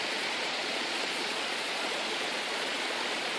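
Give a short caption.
Flowing water rushing steadily, with three brief faint clicks.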